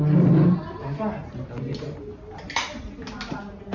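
Chatter around a dining table, with a brief loud, low voice about half a second in. A sharp clink of tableware (a can, cup or glass jar set down) comes near the end, with a lighter one just after.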